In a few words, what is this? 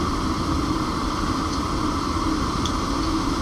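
background noise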